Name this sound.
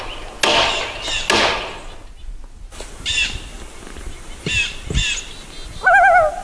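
knocks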